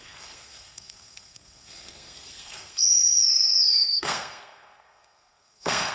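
Black Scorpion Super Whistling firecrackers going off: a hiss, then a loud whistle about three seconds in that falls slightly in pitch for just over a second and ends in a sharp bang. A second bang comes near the end.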